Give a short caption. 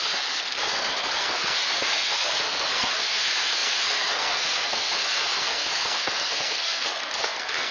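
Consumer fireworks going off in a dense, loud, unbroken barrage of rapid crackling and popping, many small bangs overlapping.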